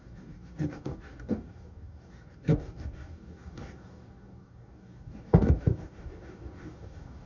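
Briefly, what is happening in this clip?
Kitchen knife chopping eggplant on a wooden cutting board: irregularly spaced knocks of the blade striking the board, about a dozen.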